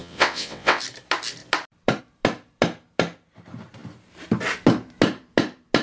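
Repeated sharp knocks, about two or three a second, as a mallet taps the aluminum crankcase cover of a 1958 Briggs & Stratton Model 6B engine to break it loose. The cover is stuck on its gasket.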